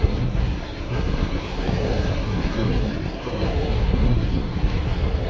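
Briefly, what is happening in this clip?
Passenger train coach running along the track: a steady rumble with the wheels clattering over the rails, heard at the carriage window.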